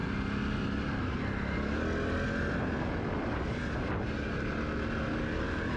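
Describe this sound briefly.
Can-Am Renegade ATV's V-twin engine running steadily while riding along a trail, its pitch wavering slightly as the throttle changes.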